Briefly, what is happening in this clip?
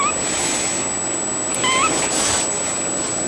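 Ragdoll kitten mewing.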